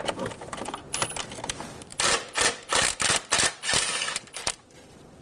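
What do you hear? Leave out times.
Cordless ratchet with a 10 mm socket backing out intake box bolts.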